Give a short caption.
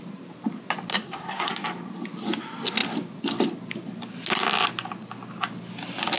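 3D-printed plastic puzzle-cube pieces clicking and clattering as corner pieces are dropped into the cube and picked from the pile on a wooden table. Irregular clicks throughout.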